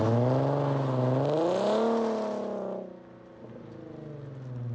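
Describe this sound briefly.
Infiniti Q50 with a custom muffler delete accelerating hard away.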